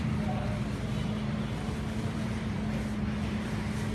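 Steady street traffic noise under a constant low engine hum.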